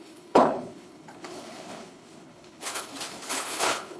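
A single sharp knock about half a second in, then scraping and rustling noise for about a second near the end.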